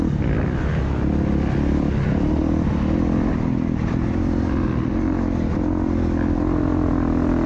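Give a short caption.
Gas Gas 350 four-stroke dirt bike engine running on the trail, revs rising and falling as it is ridden, with some clatter.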